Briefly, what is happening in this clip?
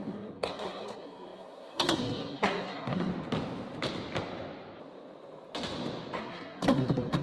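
Skateboard wheels rolling and scraping on a concrete skatepark floor and ledge, broken by repeated sharp clacks and thuds of the board hitting the ground.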